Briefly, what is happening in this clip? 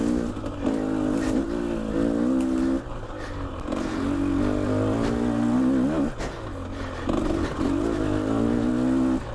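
Dirt bike engine being ridden on a rough trail, revving up and down again and again, its pitch rising with each burst of throttle. Scattered short knocks run through it.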